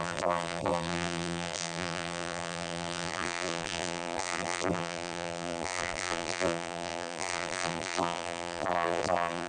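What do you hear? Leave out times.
Knife chopping through banana tree stem against wood.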